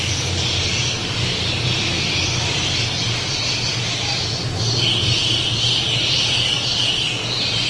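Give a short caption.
Swiftlets twittering: a dense, steady high-pitched chirping chatter, with a low hum underneath.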